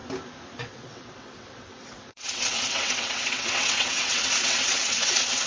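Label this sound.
frying food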